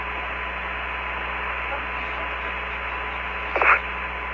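Steady hiss and low hum of the Apollo 15 air-to-ground voice radio channel with no one talking, and a short burst about four seconds in.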